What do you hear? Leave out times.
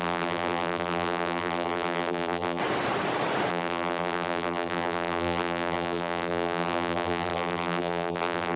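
Steady rushing of a stream, an even unbroken noise.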